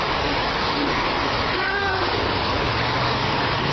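A domestic cat's single faint meow about two seconds in, over quiet room tone.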